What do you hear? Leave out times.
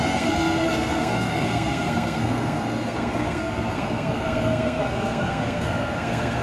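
Kintetsu 50000 series Shimakaze limited express pulling out of an underground station. Its electric traction motors give a whine that rises in pitch as it gathers speed, over the steady rumble of the cars rolling past.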